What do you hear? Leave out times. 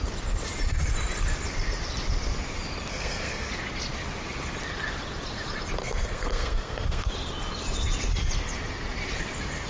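Small birds chirping and trilling here and there, with irregular low thumps and rumbles on the microphone.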